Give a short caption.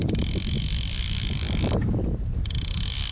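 Fishing reel being cranked against a heavy fish, its gears whirring steadily.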